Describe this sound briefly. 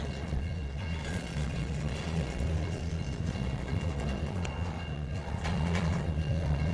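Freight train of enclosed autorack cars rolling slowly past, a steady low rumble with a few short clicks from the wheels.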